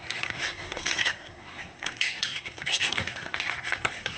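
A mascara tube and its cardboard box being handled: irregular small clicks and taps of plastic and card, scattered throughout.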